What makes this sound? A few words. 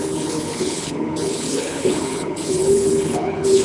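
airbrush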